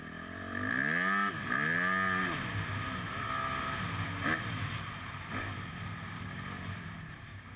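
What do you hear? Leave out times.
Yamaha motocross bike's engine being ridden hard, its revs rising and falling in quick sweeps as the throttle is opened and closed.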